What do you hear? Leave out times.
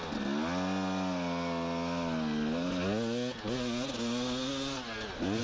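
KTM 250 XC-W two-stroke dirt bike engine revving under load on a hill climb.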